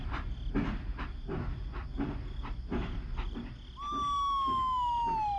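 Toy steam locomotive running on its plastic track, clicking about twice a second. About three and a half seconds in, a loud whistle starts and slides slowly down in pitch.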